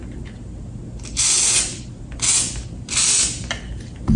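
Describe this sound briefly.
Stiff new lineman's pliers worked rapidly open and closed, a fast gritty clicking rasp from the pivot packed with valve grinding compound and WD-40, as it is lapped loose.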